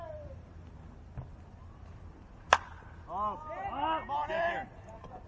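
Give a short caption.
A single sharp crack as a baseball pitch is met at home plate.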